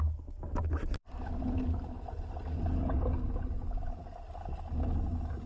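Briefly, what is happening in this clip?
Muffled underwater sound picked up through a waterproof camera housing while spearfishing: a steady low rumble of moving water, with scattered sharp clicks and knocks against the housing and spear.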